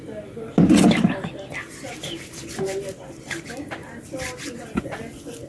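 A sudden loud thump with a short rustle about half a second in, handling noise from hands working right at the phone's microphone, then faint small handling sounds and low murmuring.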